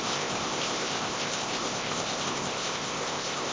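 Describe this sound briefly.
Steady rain falling on water, a constant hiss with faint pattering ticks.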